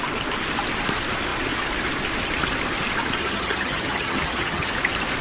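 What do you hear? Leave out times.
Small woodland creek trickling over stones, a faint steady babble.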